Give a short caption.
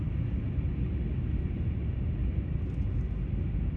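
A vehicle travelling at highway speed, with steady road and engine noise that is heaviest in the low end.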